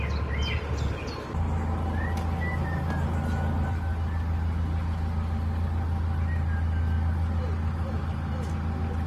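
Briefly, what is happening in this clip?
Narrowboat's diesel engine running steadily at low revs, a constant low hum that shifts abruptly in tone a few times.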